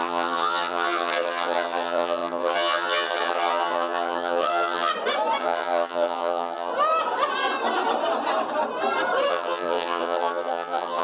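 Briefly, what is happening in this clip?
A group of people laughing together, many voices overlapping without a break: the deliberate group laughter of a laughter yoga exercise.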